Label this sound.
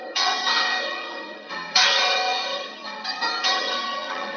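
church bell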